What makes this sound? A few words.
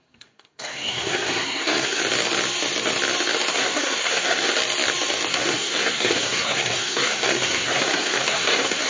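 hand mixer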